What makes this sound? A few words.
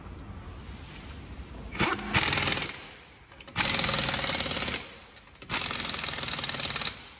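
impact wrench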